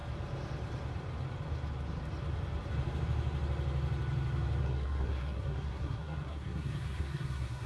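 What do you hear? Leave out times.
DAF SB4000/Jonckheere diesel bus under way, heard from inside the passenger cabin: a steady low engine and road rumble.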